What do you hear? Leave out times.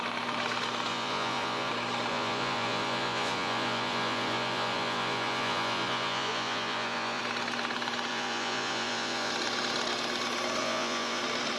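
Microgreens harvester running steadily, its cutting blade near full speed and its conveyors moving trays of pea shoots through: a constant mechanical hum with a few steady tones.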